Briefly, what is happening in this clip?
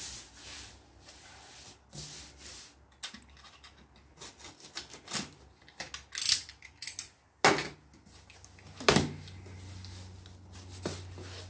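Box cutter scraping and slicing along the packing tape of a cardboard box, with irregular clicks and rustles of cardboard.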